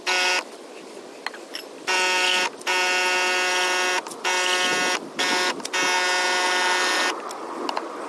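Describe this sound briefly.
Small electric water pump of a RinseKit portable sprayer whining with a spray of water.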